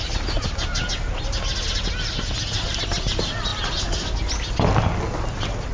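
Many small birds chirping from the trees, with dense short high chirps throughout, over a steady low rumble. One sharp knock comes about four and a half seconds in.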